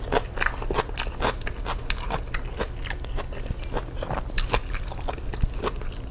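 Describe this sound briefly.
Close-miked eating sounds: chewing and biting adobo meat and vegetables, with irregular crunches and wet mouth clicks.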